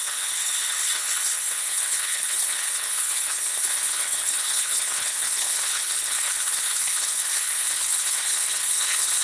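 Dremel rotary tool with a cutting-off disc running at a steady high-pitched whine as it cuts into the plastic lid of an electrical enclosure.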